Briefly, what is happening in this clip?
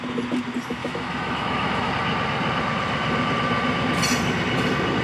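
East German class 112 (V 100) diesel-hydraulic locomotive with its train approaching.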